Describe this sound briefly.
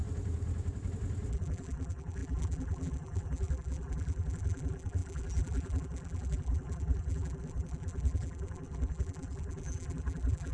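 Off-road vehicle engine idling steadily: a loud, even low drone with no revving.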